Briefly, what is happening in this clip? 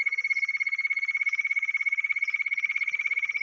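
Bush quail call, as played back for luring quail: a run of eight short, sharp notes.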